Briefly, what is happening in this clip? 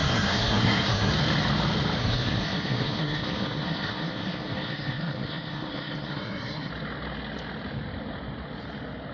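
Two Class 37 diesel locomotives with test coaches between them passing at speed.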